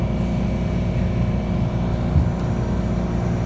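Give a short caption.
MTR M-Train electric multiple unit heard from inside the car, pulling away and gathering speed.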